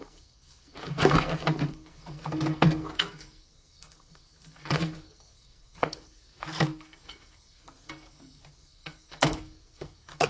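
Knocks, clunks and clattering of an intake manifold being worked loose and lifted out of a car's engine bay by hand. The knocks come irregularly, loudest in two busy spells about one and two and a half seconds in, with single sharp knocks later.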